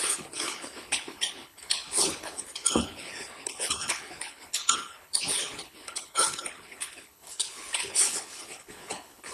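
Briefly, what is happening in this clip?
Close-up eating sounds: a quick run of slurps, lip smacks and chewing.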